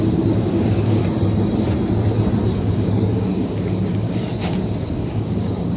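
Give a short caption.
Supermarket aisle background: a steady low hum and rumble, without clear knocks or clatter.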